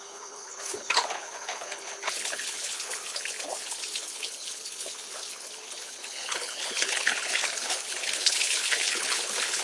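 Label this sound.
insects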